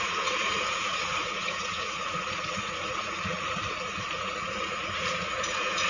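Steady sizzling of vegetables and spices frying in oil in a pressure cooker as soaked rice is dropped in by hand. The sizzle cuts off suddenly near the end.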